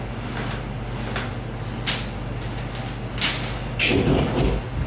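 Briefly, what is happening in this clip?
Scattered light knocks and clicks of a person walking off in socks and laying out a vacuum cleaner's power cord across the floor.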